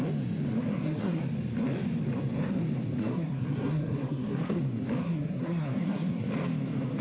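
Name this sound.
motorcycle engine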